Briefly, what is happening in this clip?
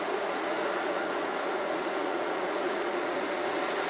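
Freight train led by two CSX SD60I diesel-electric locomotives approaching.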